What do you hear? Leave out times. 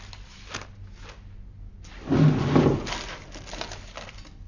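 Scattered thunks and rustles of objects being handled at a desk in a small room, about six in all.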